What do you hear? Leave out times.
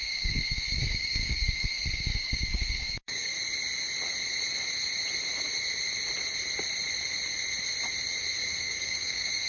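Steady chorus of night insects, a continuous high-pitched shrill. For the first two-thirds, gusts of wind thump on the microphone.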